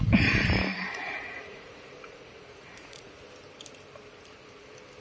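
A short burst of rustling and rubbing noise in the first second, then a quiet room with a few faint clicks and a faint steady hum.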